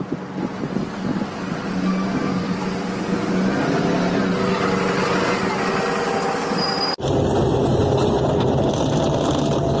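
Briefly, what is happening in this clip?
Street traffic with a bus engine running close by, its pitch wavering.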